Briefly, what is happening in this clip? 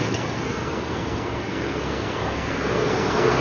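Steady low background rumble with a few faint ticks.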